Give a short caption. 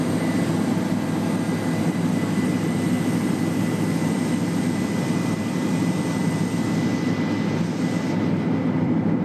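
Helicopter in flight: a loud, steady drone of engine and rotor noise with a thin high whine above it.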